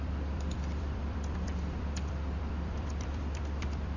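Computer keyboard keys clicking in an irregular run of keystrokes as a name is typed, over a steady low electrical hum.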